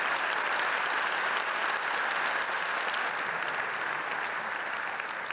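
Audience applauding, a dense patter of many hands clapping, steady at first and starting to die away about five seconds in.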